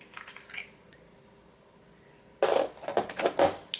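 Small plastic cosmetics container handled at close range: a few faint clicks in the first second, then a louder run of clicks and scraping in the last second and a half.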